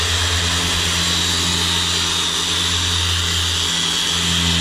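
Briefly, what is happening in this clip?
Harbor Freight dual-action polisher with a foam pad running steadily while polishing a jet ski's hull, its motor hum wavering slightly in strength.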